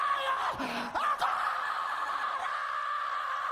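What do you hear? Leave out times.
A man screaming in a long, held, high-pitched shout, amplified through a hall's sound system.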